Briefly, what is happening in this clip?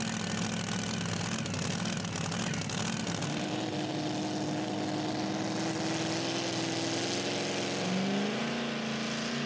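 Big-block V8 of a super modified two-wheel-drive pulling truck revving up and running at full power under load while pulling the sled, its pitch climbing and wavering.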